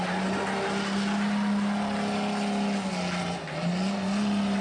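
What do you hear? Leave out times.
BMW E30 engine held at high revs as the car spins on wet tarmac, with tyres hissing and squealing.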